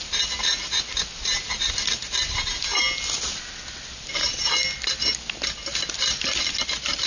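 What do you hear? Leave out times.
Rubber-tapping knife shaving a thin strip of bark along a rubber tree's tapping cut, a run of small crisp ticks and scrapes as the blade is drawn along. This is the opening of a new tapping panel.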